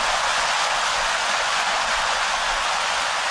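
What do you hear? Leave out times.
Shallow river rippling over a stony bed.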